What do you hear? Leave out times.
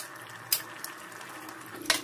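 A steel ladle stirring chicken curry in an aluminium pressure cooker, scraping and clinking against the sides of the pot.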